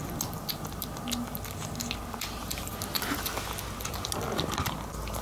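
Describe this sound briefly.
A kitten eating soft wet cat food from a foam tray: irregular small wet clicks of chewing and lapping.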